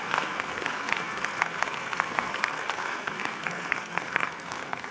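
Audience applauding, with many hands clapping, fading away near the end.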